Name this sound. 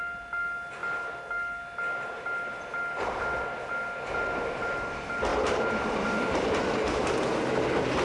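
level crossing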